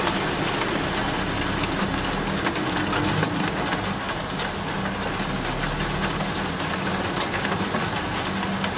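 Steady rain falling, a continuous hiss dotted with faint drop ticks, over a low steady rumble.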